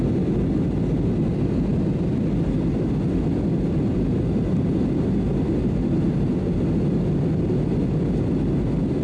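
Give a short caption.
Steady low rumble of an Airbus A320neo's jet engines running, holding at an even level.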